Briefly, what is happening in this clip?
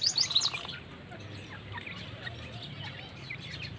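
Fowl calling.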